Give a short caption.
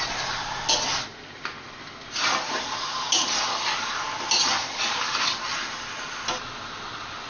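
Duck meat frying and sizzling in a kadai while a spatula stirs it, scraping and knocking against the pan in a series of sharp strokes.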